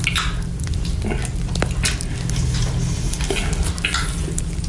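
Close-miked wet mouth sounds of licking and sucking a chocolate lollipop coated in whipped cream: scattered sharp clicks and smacks. These sit over a steady crackling-fire background layer.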